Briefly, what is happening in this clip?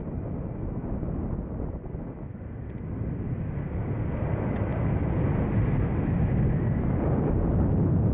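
Wind rushing and buffeting over the microphone of a camera riding on a moving bike, a low rumbling roar.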